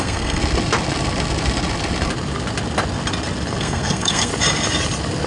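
Beef ramen soup bubbling in a metal pot on a wood stove, a steady low hiss, with a few light clicks and clinks of chopsticks against the pot and its lid, a small cluster of them after about four seconds.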